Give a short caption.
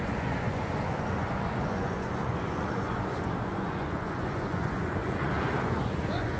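Street traffic noise: a steady rush of passing vehicles.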